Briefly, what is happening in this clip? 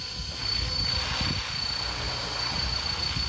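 Radio-controlled helicopter hovering: the main rotor gives a low, fluttering chop under a steady high-pitched buzz from the tail rotor.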